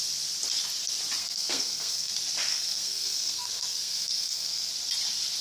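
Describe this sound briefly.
Onion pakoras (besan and onion batter) deep-frying in hot oil in a wok: a steady sizzle with frequent crackling pops as fresh batter goes into the oil.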